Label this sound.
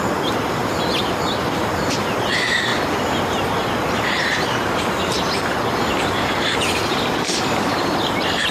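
person sobbing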